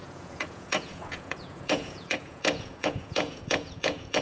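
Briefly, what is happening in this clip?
Hammer blows on a steel chisel held against an excavator final drive's bearing, metal ringing at each strike, to drive the bearing off.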